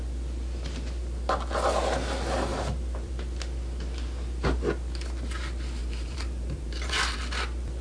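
Small plastic scraper spreading pre-mixed grout over ceramic wall tiles: short scraping strokes about one and a half seconds in and again about six and a half seconds in, with a sharp knock about four and a half seconds in, over a faint steady low hum.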